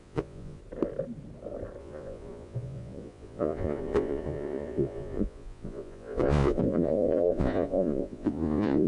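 Muffled underwater water noise through a camera's waterproof housing as a diver swims, a low rumbling with scattered sharp clicks. A louder rushing surge comes about six and a half seconds in, and another near the end.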